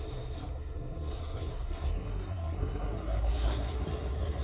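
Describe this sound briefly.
Ride on the upper deck of a Volvo B9TL Wright Gemini double-decker bus under way: steady low rumble of its six-cylinder diesel engine and road noise.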